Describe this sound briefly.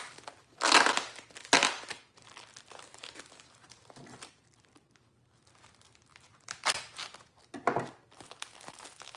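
Plastic and paper wrapping crinkling and tearing as a small wrapped parcel is opened and its white paper wrapping pulled off, in irregular rustles.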